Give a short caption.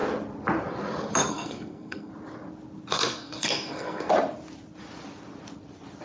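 Kitchenware being handled on a wooden cutting board: about five sharp clicks and knocks from a metal spoon, a ceramic bowl and a plastic deli container.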